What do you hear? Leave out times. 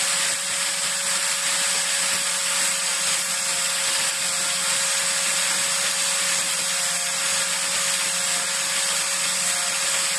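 Electric angle grinder fitted with a sanding disc, running steadily at full speed with a steady whine over a hiss, while the edge of a steel wood chisel is ground against the disc to sharpen it.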